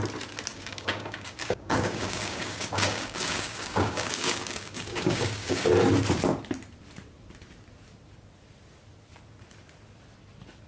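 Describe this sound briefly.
Packaging rustled and handled by hand.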